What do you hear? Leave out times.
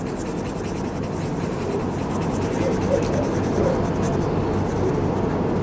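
Black permanent marker scribbling on paper, faint and steady, as a small circle is filled in black.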